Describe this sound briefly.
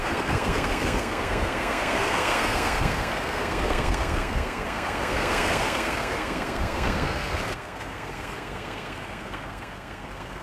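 Wind buffeting the microphone over the steady wash of sea water.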